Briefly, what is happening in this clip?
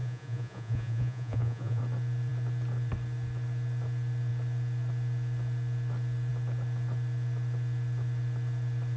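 Steady electrical mains hum, with a scattering of short sharp clicks from the computer's mouse and keys.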